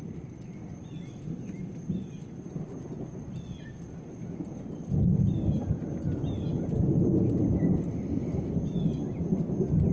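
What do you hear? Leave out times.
Thunder rumbling.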